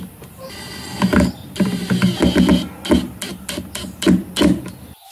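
Cordless 20V impact driver whirring and then driving screws into a wooden speaker cabinet in a run of short, sharp bursts, fastening a woofer's mounting ring. It stops abruptly near the end.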